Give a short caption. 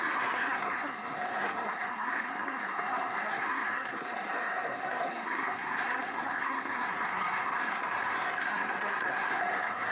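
Tractor engine running, heard from inside the cab.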